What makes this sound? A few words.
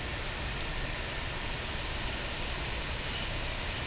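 background noise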